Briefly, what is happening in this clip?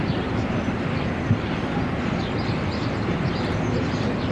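ÖBB class 2095 narrow-gauge diesel-hydraulic locomotive running steadily as it hauls passenger coaches slowly toward the camera, with short high chirps or squeaks over the engine noise throughout.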